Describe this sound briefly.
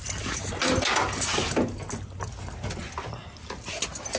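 Knocks, clicks and rustling of someone moving about and getting into a car, and a short beep.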